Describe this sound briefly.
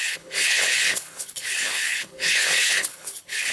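Heavy rhythmic breathing.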